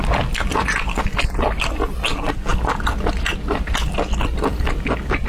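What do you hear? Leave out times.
Close-miked wet chewing and mouth clicks of a person eating whole octopus in a sticky spicy sauce.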